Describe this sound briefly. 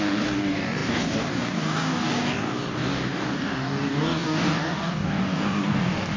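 Several motocross motorcycle engines racing on a dirt track, revving hard with pitch rising and falling again and again as the riders accelerate and shift.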